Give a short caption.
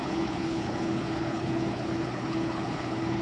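Bombardier Dash 8 Q400 turboprop airliner on landing approach.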